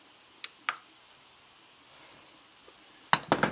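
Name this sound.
hex wrench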